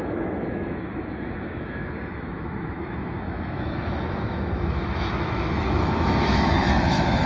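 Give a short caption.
Jet airliner on landing approach passing close by.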